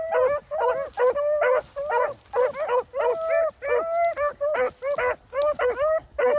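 Several rabbit hounds baying on a trail, in full cry: quick repeated bays, about three a second, overlapping and mixed with a few longer drawn-out bawls.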